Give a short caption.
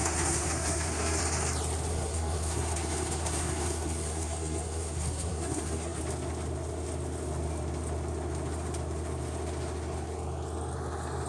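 Self-propelled grape harvester's engine running steadily under load as it shakes grapes from the vines, with a high hiss above the engine note.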